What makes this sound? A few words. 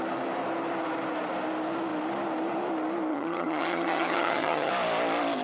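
boat engine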